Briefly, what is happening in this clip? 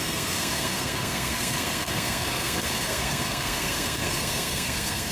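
Steady hiss with a few faint crackles from a wood fire burning under cans of Coca-Cola and beef heating on a wire grill.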